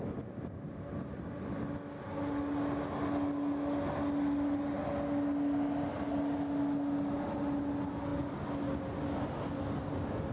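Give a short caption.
TGV Atlantique high-speed trainset rolling past along a station platform.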